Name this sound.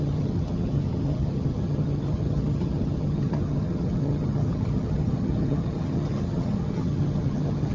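airplane cabin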